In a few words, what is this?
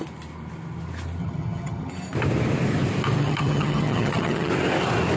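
vehicle engine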